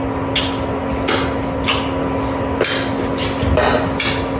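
Lip smacks and tongue clicks of someone tasting cookie dough licked off their fingers: about six short, wet smacks, irregularly spaced.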